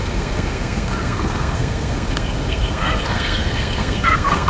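Birds calling in short chirps and warbles, busier from about two and a half seconds in, over a low steady rumble.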